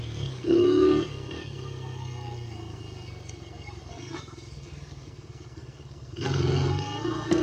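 Dirt bike engine running under way, revving hard briefly about half a second in, easing off to a lower, quieter drone, then opening up loudly again near the end.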